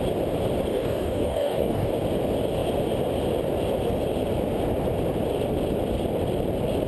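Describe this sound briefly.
Loud, steady wind rushing over the camera microphone at downhill speed, with road rumble underneath.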